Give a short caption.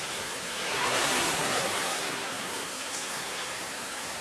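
Ocean surf: waves breaking and washing onto the shore.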